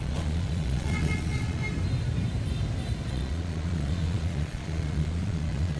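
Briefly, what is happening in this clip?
Steady road traffic rumbling past on a city street.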